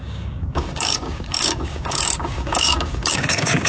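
Hand ratchet wrench clicking in short bursts, about six strokes roughly half a second apart, as a nut on the front steering tie rod is loosened for tie rod replacement.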